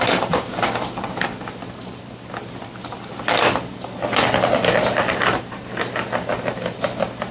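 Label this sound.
cat toy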